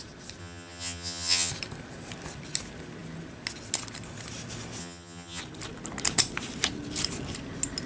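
Small metal parts of a garage door quick-release lock being handled: the barrel lock, its key and steel cable clicking and clinking against each other and the lock housing. The light clicks come in scattered ones and twos, more often in the last few seconds.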